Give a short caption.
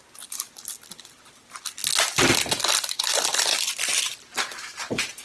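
Thin plastic shrink wrap crinkling and tearing as it is peeled by hand off packs of playing cards, in irregular bursts with short quiet gaps.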